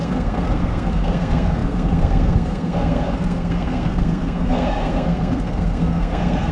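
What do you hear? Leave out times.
Steady wind and road noise while riding a bicycle.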